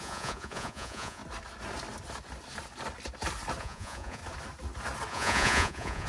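Fabric rustling as a rolled-up, deflated air mattress is handled and stuffed into its storage sack, louder about four and a half seconds in, with a short sharp knock near the end.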